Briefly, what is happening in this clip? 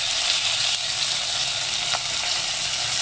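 Chicken wings sizzling and crackling in hot cooking oil.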